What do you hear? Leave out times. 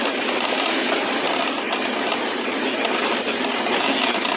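Inside a 4x4 jeep's cabin: the engine running and the body rattling and clattering steadily, with constant small knocks, as the jeep lurches over a rough rocky track.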